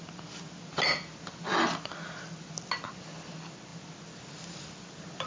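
Serving spoon scooping banana pudding from a glass bowl: one sharp clink about a second in, then a soft scraping squelch and a few faint taps against the dishes.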